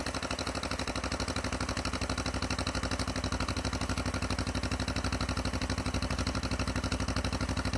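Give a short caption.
Old farm tractor's engine running steadily at an even speed as the tractor moves through snow with a front-mounted snowblower.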